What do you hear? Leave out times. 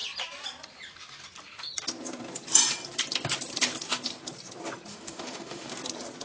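Wonton skins being stirred in a pan of hot water with a utensil.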